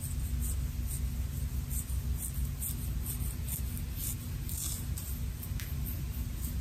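Long fingernails scratching through short hair on a scalp: a string of short, soft scratches, several a second, over a low steady hum.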